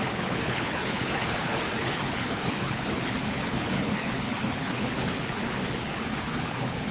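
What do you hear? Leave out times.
HO-scale model freight train running over the layout's metal track.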